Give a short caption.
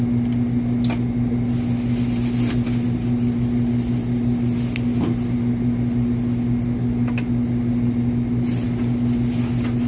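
A steady low electrical hum throughout, with about six short, faint beeps from a checkout barcode scanner as items are rung up, and scattered light clicks and rustles.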